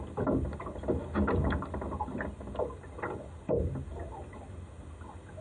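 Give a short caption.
Water slapping and gurgling against the hull of a Laser dinghy sailing in light wind: an irregular series of soft knocks and splashes over a low, steady rush, with a few louder slaps.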